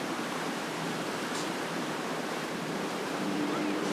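Churning, rushing water of boat wakes. A boat engine's steady drone comes in about three seconds in.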